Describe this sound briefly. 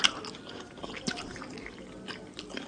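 Peeled tangerine segments being pulled apart by hand and eaten: wet bites and chewing with scattered sharp clicks.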